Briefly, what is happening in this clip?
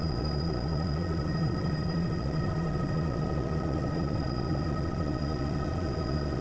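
Tour helicopter running, heard from on board: a steady engine-and-rotor rumble with a constant high whine over it.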